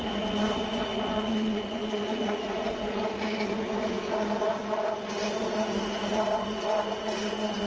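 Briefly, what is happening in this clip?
Cold-rolling ribbed steel wire machine running steadily, its motor and drive humming with a constant high whine as the wire is drawn through the rolling head and round the capstan drum.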